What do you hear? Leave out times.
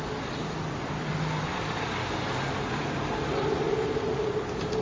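Street traffic noise with a steady mechanical drone underneath.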